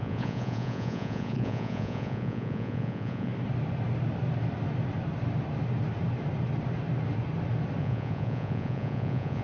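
A steady low hum, with one sharp knock about a second in, then a fork quietly working a mashed-potato topping in a ceramic dish.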